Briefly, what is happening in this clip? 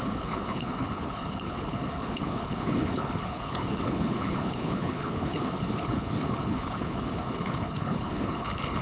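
Steady rumble of a bicycle in motion, picked up by a handlebar-mounted GoPro: wind on the camera and the vibration of the tyres and frame, with faint regular ticking.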